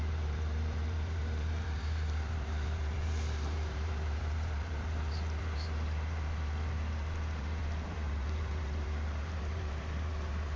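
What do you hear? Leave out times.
Boat engine idling steadily with a low, even hum.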